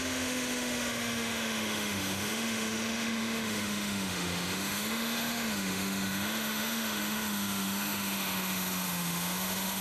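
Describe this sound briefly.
John Deere Pro Stock pulling tractor's single-turbo diesel engine at full throttle under load, dragging the weight sled. The engine note sags and recovers in pitch several times as it pulls.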